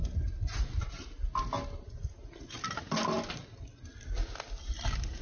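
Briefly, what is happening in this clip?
Pieces of split firewood stacked by hand, knocking together in a series of wooden clacks.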